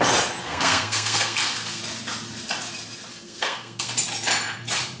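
A glass straw clinking against ice and a cup as a mixed drink is stirred: several sharp clinks with some rattling between them.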